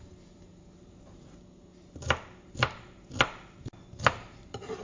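Kitchen knife chopping through a peeled pineapple onto the cutting surface: four sharp chops roughly half a second apart, starting about two seconds in, then a few lighter knocks near the end.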